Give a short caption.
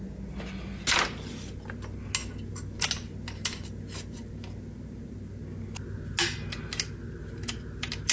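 Irregular small clicks, taps and knocks of Q Honey Badger rifle parts and a hex screwdriver being handled during assembly, with a few louder knocks among them. A faint steady low hum lies underneath.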